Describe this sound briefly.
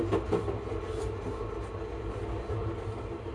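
Class 334 electric train heard at the gangway while running.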